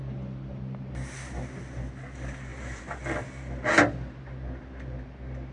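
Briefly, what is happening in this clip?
Inside a moving Girak six-seater gondola cabin: a steady low hum.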